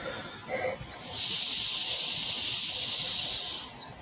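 A steady hiss comes in about one and a half seconds in and cuts off shortly before the end.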